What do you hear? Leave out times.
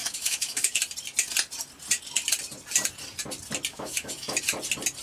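Several pairs of hand shears snipping sheep's wool: rapid, irregular metallic clicks of the blades closing, overlapping one another.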